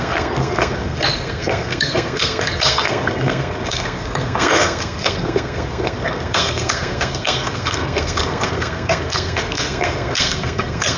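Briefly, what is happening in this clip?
Close-up eating sounds: crisp, crunchy chewing of cold-dressed tilapia fish skin, with many irregular sharp clicks of chopsticks and teeth against the bowl and food.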